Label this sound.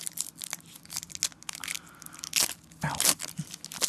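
foil wrapper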